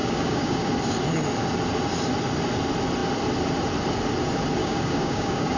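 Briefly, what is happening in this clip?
Steady cabin noise of a moving car, heard from inside: engine and tyres on the road blending into an even rumble at a constant level.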